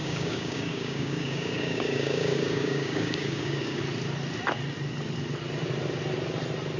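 A motor engine running steadily nearby, a low, even hum, with a few sharp clicks.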